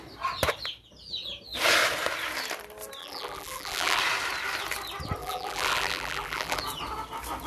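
Grain flung by hand from a basin and pattering onto bare earth, with pigeons flapping in to land and chickens clucking.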